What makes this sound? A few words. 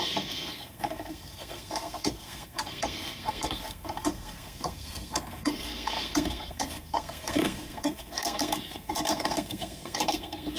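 tap wrench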